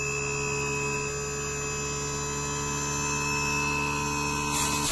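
Inverter-driven rotary air-conditioner compressor running steadily under load, a hum made of several steady tones, running normally with no error code. A short loud burst of noise near the end.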